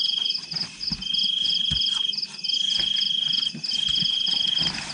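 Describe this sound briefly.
Night chorus of calling insects.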